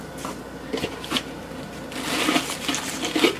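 A plastic tub being handled and opened, with a few small knocks, then a plastic bag crinkling as the salted beef bung casing is unpacked.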